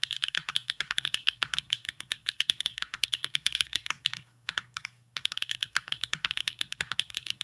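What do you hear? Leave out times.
Typing on an F1-8X mechanical keyboard with Everglide Dark Jade Black switches, an aluminium plate and GMK Rudy keycaps, the board resting on a stack of six to nine desk mats. The keystrokes come rapidly in bursts separated by short pauses.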